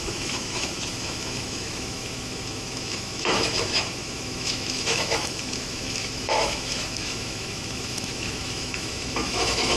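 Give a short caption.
A metal spoon cutting through a set egg layer in a non-stick frying pan.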